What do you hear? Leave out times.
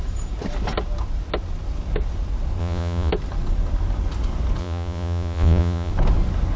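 Car driving slowly on a rough unpaved road, heard from inside the cabin: a steady low rumble of tyres and engine.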